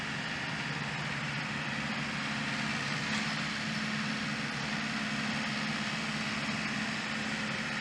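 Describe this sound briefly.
Tractor engine running steadily while its front loader pushes over a dead tree.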